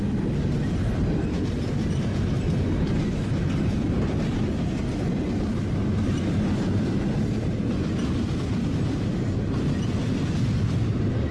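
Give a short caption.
Double-stack intermodal well cars loaded with shipping containers rolling past: a steady, loud, low rumble with scattered clicks from the wheels on the rails.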